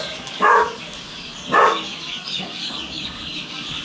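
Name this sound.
rooster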